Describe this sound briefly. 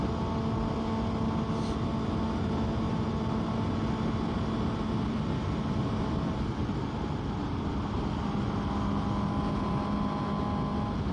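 Inline-four sport motorcycle engine running at road speed under heavy wind rush.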